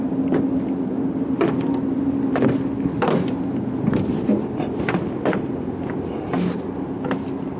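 Footsteps on a wooden plank boardwalk, irregular knocks and creaks about once a second, the sharpest about three seconds in, over a steady low hum.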